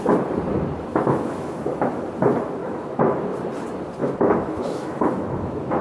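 Distant fireworks bursting over a city: an irregular run of bangs and pops, about one or two a second, each followed by a short echo.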